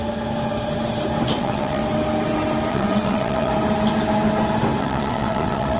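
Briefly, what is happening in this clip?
Kawasaki C151 metro train's traction motors whining, heard from inside the car over the rumble of the wheels on the rails.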